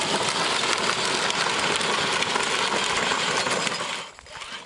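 Kids' pink ride-on toy Jeep running over dry, gravelly dirt: its hard plastic wheels crunch and rattle steadily with many small clicks. The noise drops off sharply a little past four seconds in.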